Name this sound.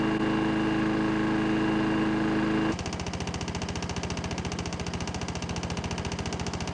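lawn mower engine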